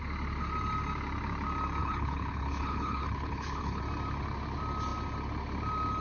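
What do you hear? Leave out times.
Fire engine reversing.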